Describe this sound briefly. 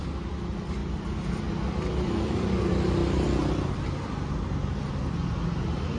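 Steady street traffic noise.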